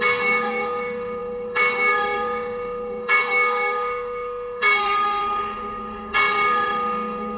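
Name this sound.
church bell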